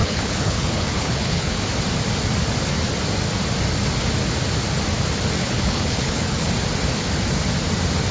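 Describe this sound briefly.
Waterfall rushing into a plunge pool: a steady, loud noise of falling and churning water with a deep low rumble.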